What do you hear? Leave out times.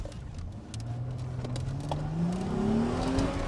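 Chrysler Crossfire's V6 engine heard from inside the cabin as the car pulls away.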